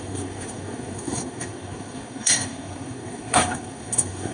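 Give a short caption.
A metal spoon clinking against glass tumblers, and a glass set down on a tray: a few scattered light taps.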